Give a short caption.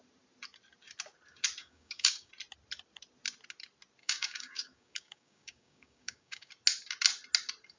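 Plastic parts of a toy engine being handled and fitted together by hand: scattered light clicks and taps.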